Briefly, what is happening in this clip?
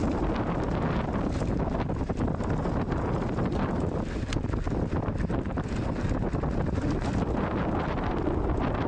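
Wind buffeting the action camera's microphone over a loud, steady rumble and rattle of mountain bike tyres rolling over a loose gravel and stone track.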